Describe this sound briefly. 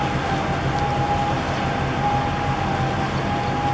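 Steady low engine rumble.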